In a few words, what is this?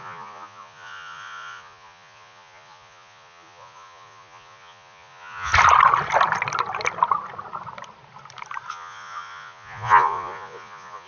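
water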